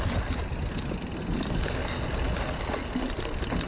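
Mountain bike rolling slowly down a dirt trail, heard up close on the bike: a steady low rumble of knobby tyres over loose ground, with a few sharp clicks and knocks from the bike.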